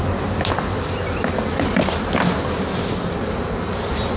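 Honeybees buzzing over an open hive's frames, a steady low hum. A handful of short sharp clicks come in the first two and a half seconds.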